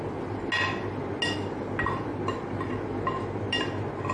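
A glass dish clinking against the rim of a glass jar as dry powder is tipped in: about seven light, ringing clinks at irregular intervals.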